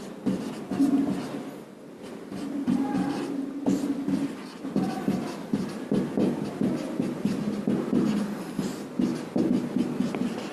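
Marker pen writing on a whiteboard: faint squeaks and short scratchy strokes as words are written, coming quicker and more often from about three and a half seconds in.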